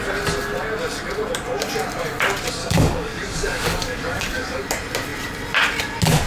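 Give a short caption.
Trading cards and hard plastic card holders being handled, with scattered sharp clicks and taps as the holders knock together and against the table.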